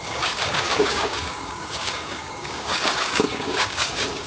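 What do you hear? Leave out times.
Water splashing and trickling, with scattered clicks and clatter.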